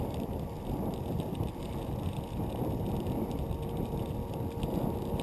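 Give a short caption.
Steady rush of wind on the microphone and tyre noise from a bicycle rolling at speed over a crushed-stone trail, with faint scattered ticks of grit under the wheels.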